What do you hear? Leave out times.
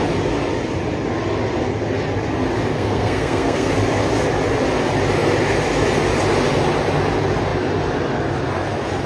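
A field of 604 crate dirt late model race cars running at speed around a dirt oval, their small-block V8 engines blending into a loud, steady drone.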